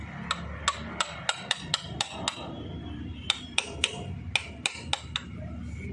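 Hammer tapping on a steel drift to drive a new crankshaft oil seal into its housing on a Mahindra 265 DI tractor engine: a run of sharp metallic taps, a few a second, with a pause of about a second around the middle.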